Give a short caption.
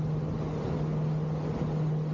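Motorboat engine running steadily under way, a constant hum over a rush of wind and water.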